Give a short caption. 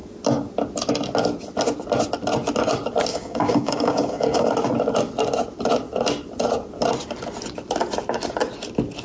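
A small hand screwdriver driving the Torx screws that fasten micarta handle scales onto a fixed-blade knife: a continuous run of quick, light metal clicks and scrapes as the bit turns in the screw heads.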